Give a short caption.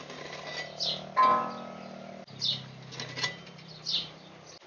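Scattered clinks and knocks of a metal slotted skimmer against a steel kadhai and a steel syrup tin as fried gulab jamun are scooped out and dropped into sugar syrup.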